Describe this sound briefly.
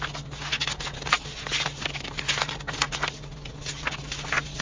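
Pages of an album photobook being turned and handled, giving many short paper rustles, flicks and soft taps over a steady low hum.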